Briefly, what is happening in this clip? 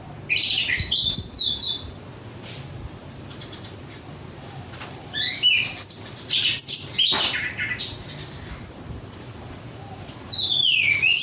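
Orange-headed thrush (punglor) singing.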